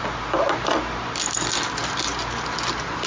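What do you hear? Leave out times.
Plastic Lego pieces clicking and clattering as they are sorted through in a loose pile on a wooden tabletop and pressed together: scattered sharp clicks, some in quick little clusters.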